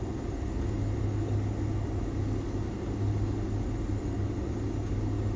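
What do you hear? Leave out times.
Steady low rumble with a constant deep hum underneath.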